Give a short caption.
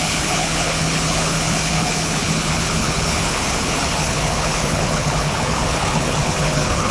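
WoodTec Compact F2J automatic edgebanding machine running steadily: a constant motor hum with a faint, slightly wavering whine over a noisy rush of air.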